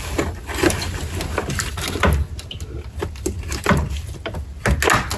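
Old plastic trim clip being gripped and pulled out with a plastic trim clip remover: small clicks and plastic creaks and squeaks as it is worked loose, with louder sharp clicks about four and a half seconds in as the clip comes free.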